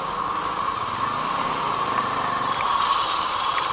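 A vehicle engine running steadily, its pitch shifting a little about halfway through.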